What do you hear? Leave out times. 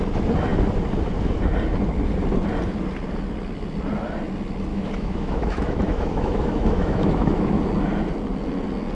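Electric mountain bike riding down a dirt trail: tyres rumbling over the ground, the bike rattling and clicking over bumps, with wind buffeting the microphone.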